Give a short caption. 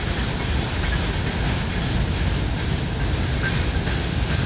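A long freight train of boxcars and autoracks rolling past, giving a steady, even rumble of wheels and cars on the rails.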